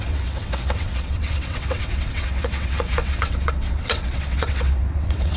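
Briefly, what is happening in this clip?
Rubbing and scrubbing against a surface over a steady low rumble, with a few sharp clicks.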